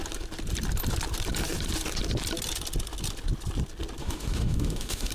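Mountain bike rattling over a rough dirt trail at speed: a dense run of irregular clicks and knocks from the frame and parts over bumps, with tyre noise and a steady low rumble on the microphone.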